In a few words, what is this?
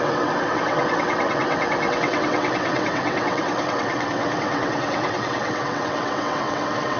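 brushing machine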